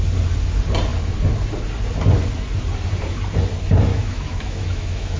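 Steel pot of water and rice heating on a gas burner, giving a steady hiss. Three short knocks fall about a second, two and three and a half seconds in, the last the loudest.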